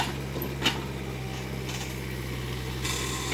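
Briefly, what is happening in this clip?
Kubota mini excavator's diesel engine running steadily, with scattered sharp cracks and knocks of trees and branches being broken and pushed over, and a couple of brief hissing rustles.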